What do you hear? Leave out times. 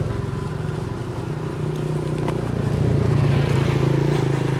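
Motor vehicles passing on a nearby road, one after the other.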